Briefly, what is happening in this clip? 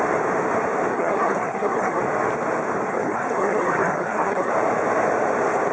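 A motorised sampan's engine running steadily, heard from on board as a loud, even drone.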